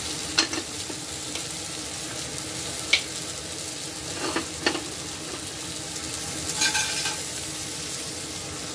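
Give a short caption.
Capsicum and tomato pieces sizzling in a cast-iron pan while a metal spatula stirs them.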